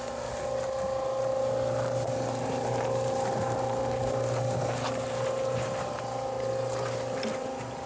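Portable drum cement mixer running steadily, its drum turning a batch of mortar that is still balled up in clumps, with a few faint knocks.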